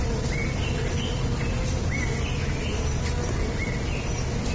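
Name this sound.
bees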